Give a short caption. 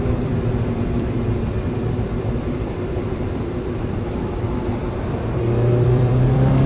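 Car engine and tyre noise heard from inside the cabin while driving.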